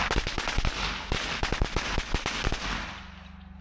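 A string of small firecrackers going off: a rapid, irregular crackle of sharp bangs that sound like bullet shots, lasting about three seconds before dying away.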